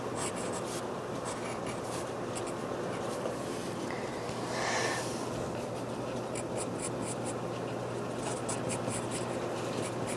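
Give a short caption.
Pencil scratching on paper in quick runs of short strokes, shading a drawing.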